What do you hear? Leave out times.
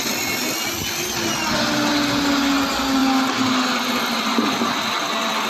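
Table saw running and ripping a strip off a pine block.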